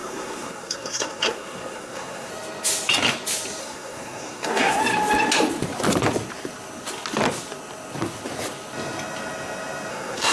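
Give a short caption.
Packing-line work noise.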